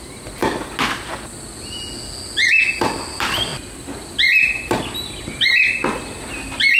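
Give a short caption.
Tennis balls struck by racquets and bouncing on the court through serves and rallies.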